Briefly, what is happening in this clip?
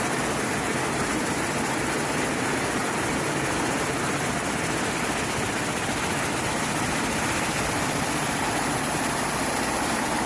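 Picanol weaving loom running, with more looms running in the weaving shed around it.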